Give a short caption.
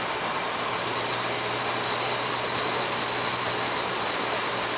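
Yamaha MT-09 Tracer's three-cylinder engine running at a steady cruising speed, with a constant rush of wind noise. The engine note shifts a few times as the speed changes.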